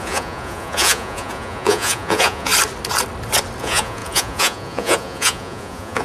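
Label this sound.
clinking objects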